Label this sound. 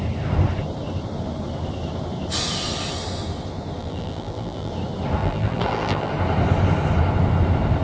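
armoured vehicle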